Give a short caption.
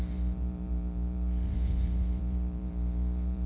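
Steady low electrical hum with a ladder of overtones.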